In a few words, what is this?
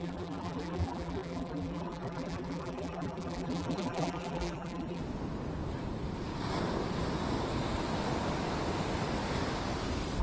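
ocean surf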